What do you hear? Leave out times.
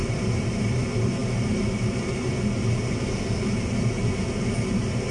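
Steady low engine rumble with a constant droning hum that does not change.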